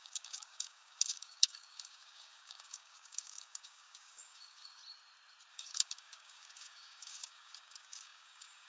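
Eurasian tree sparrows pecking and cracking sunflower seeds on a feeder tray: irregular sharp taps and clicks, the loudest about one and five and a half seconds in.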